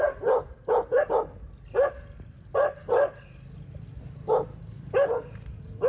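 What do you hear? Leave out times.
Dogs barking at strangers to guard their house: short, sharp barks, sometimes one at a time and sometimes in quick runs, with brief pauses between.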